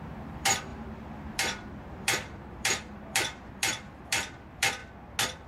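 Blacksmith's hand hammer striking an iron rod on steel nine times, each blow ringing briefly. The blows come quicker after the first couple, settling to about two a second.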